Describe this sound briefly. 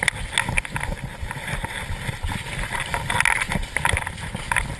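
Mountain bike rattling and clattering over a rough, muddy trail, with tyre rumble underneath.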